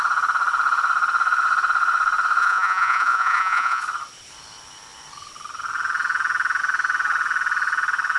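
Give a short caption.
Many frogs calling together in a dense, steady pond chorus.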